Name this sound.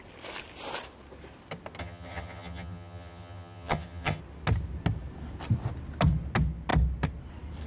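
car wheel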